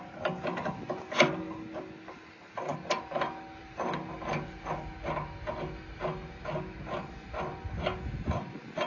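Steel screw-pin shackle being fitted to a backhoe's lifting point, its threaded pin screwed in by hand. Metal clicks on metal as it turns, about three light clicks a second, with a louder clank about a second in.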